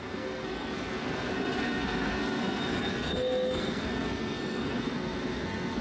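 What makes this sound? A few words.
tram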